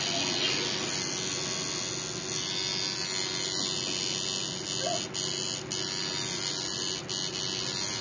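Electric tattoo machine running steadily as it works over the skin.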